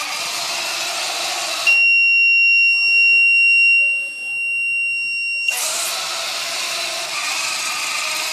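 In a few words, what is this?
robot buzzer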